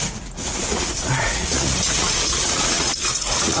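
Rummaging through a dumpster full of trash: plastic bags and cardboard rustling and scrap shifting, with a few knocks, over a low steady hum.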